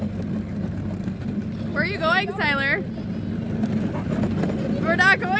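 Hard plastic wheels of a toy ride-on car rolling over asphalt as it is towed along, a steady rolling noise. A high-pitched voice calls out about one and a half seconds in and again near the end.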